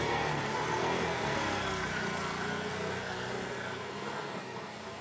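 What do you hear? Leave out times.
Motor tricycle taxi (keke) engine pulling away under throttle, getting gradually quieter as it drives off.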